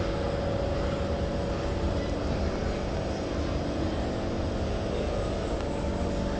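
Steady hum of a stopped SMRT C151 metro train standing at the platform with its doors open, its onboard equipment running, with a faint whine that fades about two and a half seconds in and a higher one near the end.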